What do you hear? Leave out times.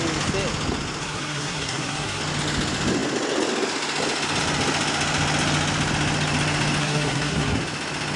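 A flatbed tow truck's diesel engine running as the truck pulls up.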